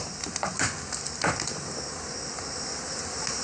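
A handful of sharp knocks in the first two seconds, from wooden stakes being worked into a tree trunk during a climb, over a steady high chirring of night insects.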